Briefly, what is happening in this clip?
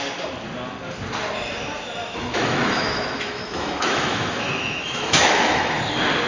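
Squash ball being struck by racquets and hitting the court walls in a rally.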